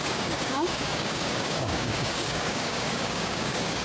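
A steady outdoor hiss, even across the whole range, with two brief faint voice sounds about a second and two seconds in.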